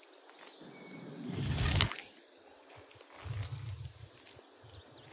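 Steady high-pitched chirring of insects in the surrounding grass, with a single knock about one and a half seconds in and a few soft low thumps as the submersible pump is handled at the concrete tank opening.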